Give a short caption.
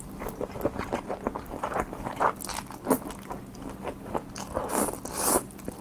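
Close-miked eating sounds: wet chewing and mouth smacks, many short clicks, as a person chews pork trotter and cold ramen noodles.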